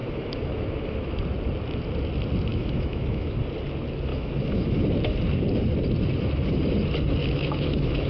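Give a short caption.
Wind buffeting the microphone on a moving bicycle, mixed with the rumble of the tyres on the paved trail.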